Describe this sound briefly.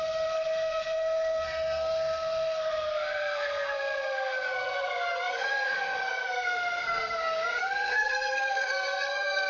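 Fire engine siren approaching.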